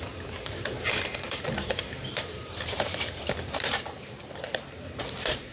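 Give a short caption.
Irregular sharp plastic clicks and snaps from a Lenovo Y460 laptop's top panel above the keyboard as it is pried and pressed at by hand.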